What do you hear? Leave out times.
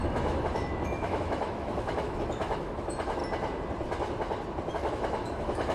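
Passenger train passing a level crossing.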